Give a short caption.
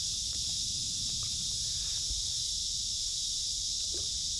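Steady, high-pitched chorus of insects, with a low rumble underneath and a few faint ticks.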